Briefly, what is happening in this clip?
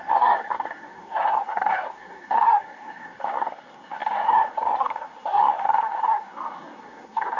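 Grey crowned cranes honking.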